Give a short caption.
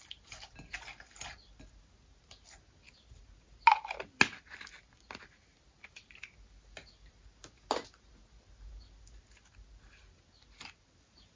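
Slime being handled and mixed: scattered sticky clicks, crackles and squelches, with a few sharper clicks.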